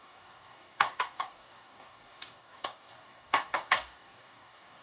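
Sharp clinks and clacks of hard objects knocking together: a hand tool and a circuit board striking a stone tile. There are three quick clacks about a second in, two more a little later, and a final group of three just before the four-second mark.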